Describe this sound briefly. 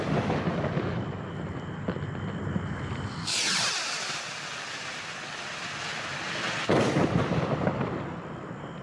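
25 mm ATLAS 1700 firework rockets launching and climbing, a continuous rushing hiss with crackle from the burning motors and their spark trails.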